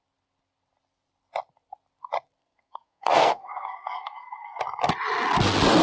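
Recording from a wireless audio bug: a few sharp clicks and knocks, then a loud crackling jolt as the bug is tugged and pulled off. A loud steady hiss of static follows, as the bug's reception drops out.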